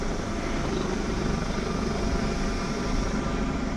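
Steady low mechanical rumble from the working cutter's machinery as its crane holds the buoy out over the side, with a Coast Guard helicopter flying overhead.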